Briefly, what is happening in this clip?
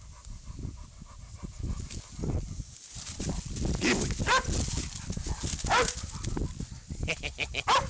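Pig dog barking while baying up a feral goat: short barks in clusters of two to four with pauses between them, over a low rumble.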